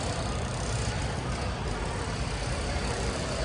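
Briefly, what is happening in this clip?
Steady low rumbling din of a large convention hall, with faint, indistinct voices in the background.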